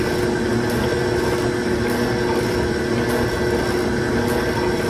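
Electric juicer running steadily as it juices produce, a constant motor hum with a faint pulse repeating about once a second.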